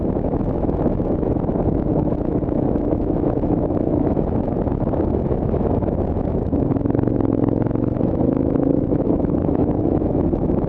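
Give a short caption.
Motorcycle engine running under steady wind and road noise from a camera mounted on the bike. Its pitch climbs a few times as the bike accelerates and holds steady in between.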